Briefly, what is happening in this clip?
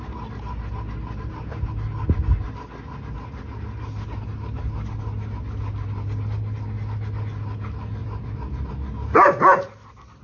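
German Shepherd giving play barks at a young Boerboel.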